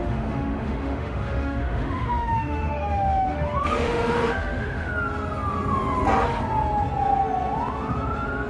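Emergency vehicle siren wailing, its pitch slowly rising and falling in long sweeps, with two short louder blasts about three and a half seconds in and again two seconds later.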